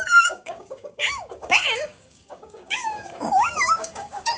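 Several short, high whining and whimpering animal calls that glide up and down in pitch, with a pause of about a second in the middle.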